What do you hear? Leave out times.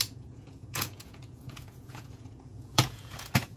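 Scattered short clicks and light knocks of a laptop's plastic case and parts being handled and fitted back together, about six in all.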